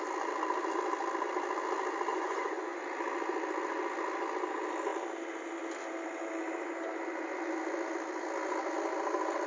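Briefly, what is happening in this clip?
JCB 3DX backhoe loader's diesel engine running steadily under working load while its hydraulic arm digs and loads soil, with the level easing off briefly a few times.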